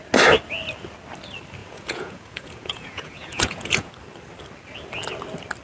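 Close-up mouth sounds of a man eating fish and rice by hand: a short loud smack about half a second in, soft chewing, then two sharp lip smacks as he takes another mouthful.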